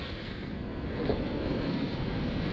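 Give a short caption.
Wind rushing over a helmet camera's microphone during a fast downhill ski run, mixed with the hiss and scrape of skis on groomed snow.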